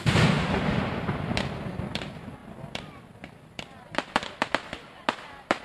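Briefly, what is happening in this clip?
Fireworks display: dense crackling and popping from spark fountains and aerial shells, coming in several waves that each start suddenly.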